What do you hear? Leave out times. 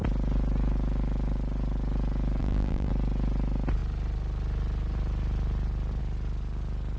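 Engines of the Blackburn Iris III three-engined biplane flying boat running with propellers turning: a steady drone that shifts in pitch and level several times, with a few faint clicks.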